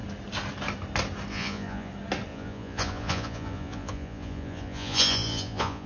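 Irregular small clicks and taps of hands handling a bicycle's rear derailleur and drivetrain, with a louder clattering rustle about five seconds in. A faint steady hum sits underneath.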